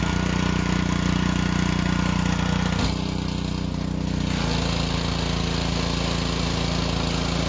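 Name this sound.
pressure washer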